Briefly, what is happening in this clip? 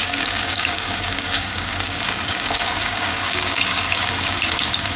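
Potato-and-paneer tikkis shallow-frying in hot oil in a pan: a steady sizzle dense with small spitting crackles.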